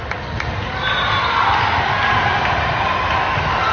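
Voices and crowd chatter echoing in a large gymnasium during a volleyball match, with a couple of sharp smacks in the first second.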